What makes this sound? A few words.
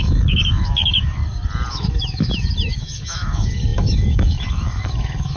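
bird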